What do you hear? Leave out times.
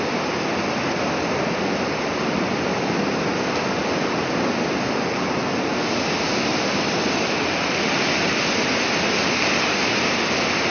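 Steady rushing roar of a burning office-workstation fire with a heptane spray burner running.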